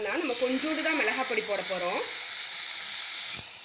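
Chopped okra, onion, tomato and green chilli sizzling as they fry in a clay pot: a loud, steady hiss that stops near the end, just after a single click. A woman's voice talks over the first half.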